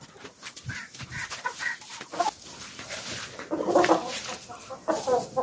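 Chickens clucking in short calls, the loudest about four seconds in and again near five seconds, over the faint crackle of dry straw and a plastic mesh potato sack being rummaged through.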